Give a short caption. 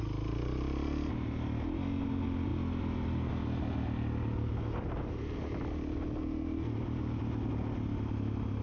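Dual-sport motorcycle engine running as the bike is ridden, its pitch rising and falling several times with throttle and gear changes.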